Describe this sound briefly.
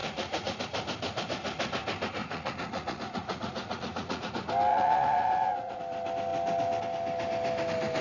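The preserved LNER A4 Pacific Sir Nigel Gresley, a three-cylinder steam locomotive, working hard with rapid, even exhaust beats.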